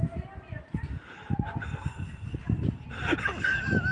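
Footsteps on a cobbled stone floor in a vaulted gateway passage, a string of short, irregular low thuds. A short high-pitched call, bending in pitch, comes near the end.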